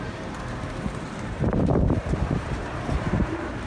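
Wind buffeting the microphone over steady outdoor street noise, with one louder gust about one and a half seconds in.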